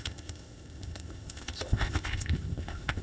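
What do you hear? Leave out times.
Fishing gear being handled while a small rainbow trout is landed.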